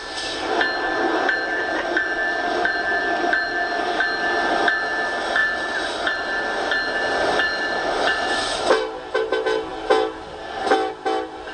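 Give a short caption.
Freight train rolling past, heard through a TV speaker, with a high steady tone over the rail noise.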